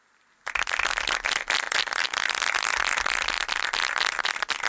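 Audience applauding: many people clapping, a dense patter of claps that starts suddenly about a second in.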